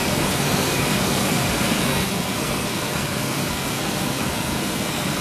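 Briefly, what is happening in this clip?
Steady rushing of an inflatable bounce house's electric air blower keeping it inflated, with a faint hum under it.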